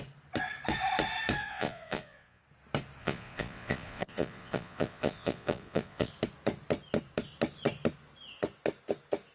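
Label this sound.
machete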